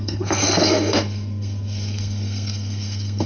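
Dishes and a plastic-wrapped food item handled on a kitchen table: a rustle and clatter about half a second in, ending in one sharp knock, then a light click near the end.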